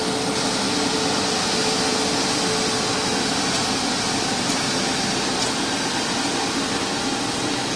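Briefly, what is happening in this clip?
A few short hissing bursts.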